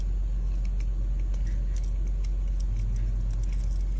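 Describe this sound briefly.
Scattered light clicks and taps of clear acrylic plates and small metal hardware (washer, knob bolt) being handled and screwed together.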